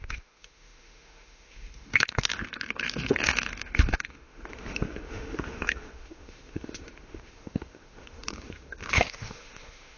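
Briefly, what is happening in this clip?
Pool water heard through a camera held underwater: muffled gurgling and sloshing, with irregular swells of splashing and a few sharp clicks.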